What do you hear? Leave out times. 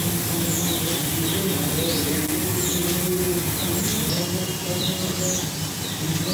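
Small birds chirping.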